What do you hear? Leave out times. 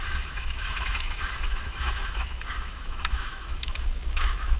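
Mountain bike being ridden over a rough forest trail: steady wind rumble on the microphone, with the chain and frame clicking and rattling over the ground.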